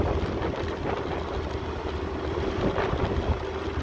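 Motorcycle running steadily while being ridden along a road, with a low rumble of engine and tyres and a faint steady hum.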